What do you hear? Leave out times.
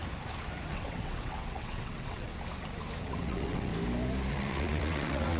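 A motor vehicle's engine accelerating.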